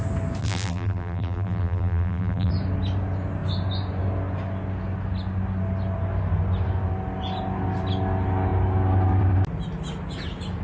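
A steady low motor hum, like an engine running, that changes abruptly about nine seconds in, with a few short, high bird chirps over it.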